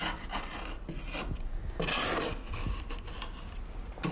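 Long-handled hollow knife shaving the poplar wood of a clog in a series of short scraping strokes, with one longer, louder stroke about two seconds in.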